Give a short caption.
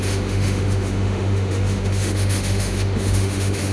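Colored pencil scratching on paper in rapid back-and-forth shading strokes, with a steady low hum underneath.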